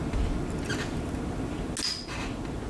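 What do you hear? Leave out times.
Scattered small clicks and taps as an opened iPhone 7's display is handled with a plastic pry tool, folded back down onto the frame and pressed flat.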